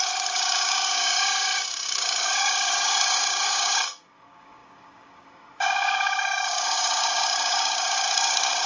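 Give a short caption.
Lathe tool cutting a thin alder plate spinning on a wood lathe, with a loud, steady squeal and chatter from the thin piece vibrating under the tool.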